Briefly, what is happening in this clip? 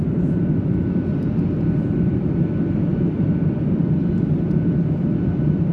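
Steady cabin drone of a Boeing 737-800 in descent: CFM56 engine and airflow noise, even and unchanging, with a faint steady high whine.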